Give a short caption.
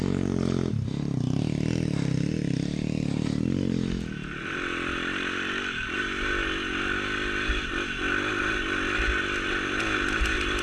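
Pit bike with a 140 cc YX single-cylinder four-stroke engine, running and revving up and down while riding over rough, rocky ground, with many short knocks and clatter from the bike and stones.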